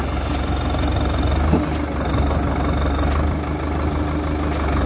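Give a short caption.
Diesel farm tractor engine running steadily.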